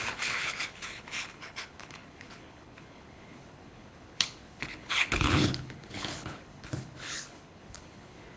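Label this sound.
paper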